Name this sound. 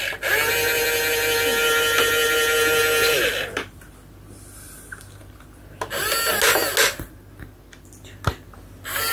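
RC tank motor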